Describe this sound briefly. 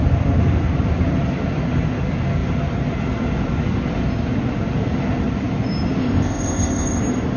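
Ottawa O-Train Line 1 light-rail train.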